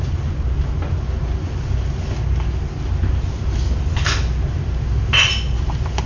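A stick stirring and scraping thick resin putty in a plastic mixing cup, with two short scrapes about four and five and a half seconds in, over a steady low rumble.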